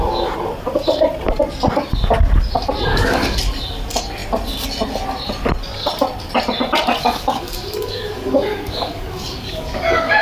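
Domestic chickens clucking with a few sharp knocks, then a rooster crows once near the end, a long call that falls in pitch as it closes.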